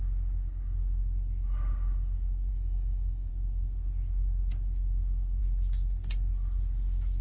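Steady low rumble, with a few sharp clicks about four and a half and six seconds in as solar-panel MC4 cable connectors are handled and pushed together.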